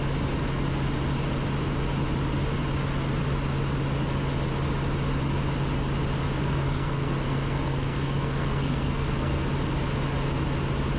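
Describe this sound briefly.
Helicopter in flight: loud, steady engine and rotor noise with a constant low hum.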